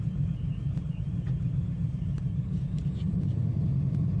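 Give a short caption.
Supercharged 1995 Chevrolet Impala SS's 5.7-litre V8 heard from inside the cabin while driving. It starts at a steady low drone.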